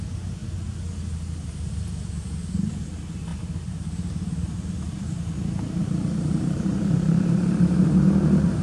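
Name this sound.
vehicle engine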